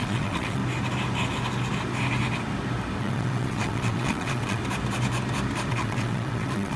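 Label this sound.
fountain pen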